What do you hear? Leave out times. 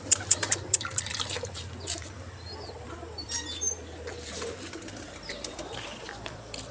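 Domestic pigeons in a loft cooing, with sharp knocks and rustling close to the microphone.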